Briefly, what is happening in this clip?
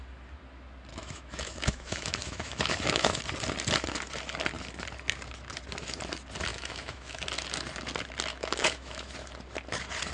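Paper bag being crinkled and crumpled by hand in irregular stretches.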